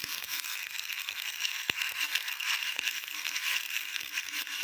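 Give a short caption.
Stick-welding arc crackling steadily as an E6013 electrode burns, running a bead on a flange-to-pipe joint in carbon steel. The arc holds unbroken, a continuous fine crackle.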